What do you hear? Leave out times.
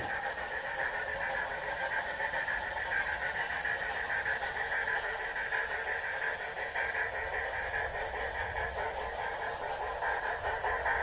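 Two DCC sound-equipped Bachmann model steam locomotives, a GS4 and a Niagara, running with their onboard sound decoders playing steam-engine sounds through small speakers.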